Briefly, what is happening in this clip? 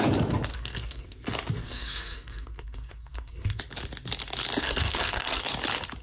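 Cellophane wrapper crinkling and a cardboard trading-card blaster box being torn open, with scattered sharp crackles and snaps.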